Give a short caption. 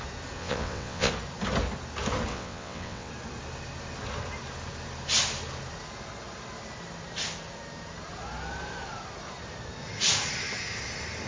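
Natural-gas garbage truck running at low speed.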